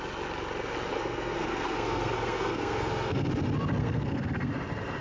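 AgustaWestland AW159 Wildcat helicopter flying past, its main rotor beating in a fast, even chop over the turbine noise. It grows louder to a peak about four seconds in as it comes closest.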